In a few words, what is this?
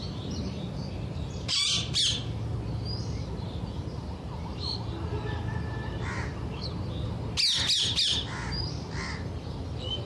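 parrot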